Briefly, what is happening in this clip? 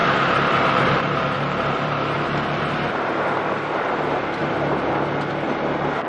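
Quad bike (ATV) engine running loud and close as it drives along, its tone shifting a few times.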